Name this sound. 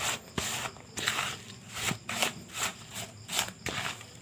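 spoon stirring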